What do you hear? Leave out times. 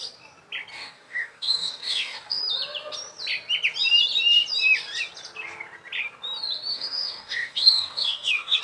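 Small birds chirping and twittering continuously, many short rapid calls overlapping.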